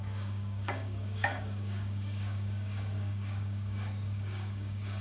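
A steady low hum runs throughout. About a second in come two light knocks, close together, as a spirit level is set against a wall-mounted radiator bracket.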